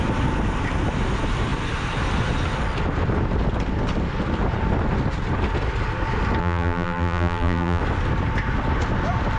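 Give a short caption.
Steady wind rushing over the microphone of a camera mounted on a road racing bike moving at about 22 to 25 mph.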